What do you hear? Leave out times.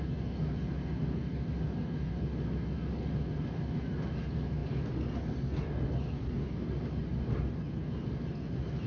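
DR1A diesel multiple unit running at speed, heard from inside the carriage: a steady drone of engine and wheels on the rails.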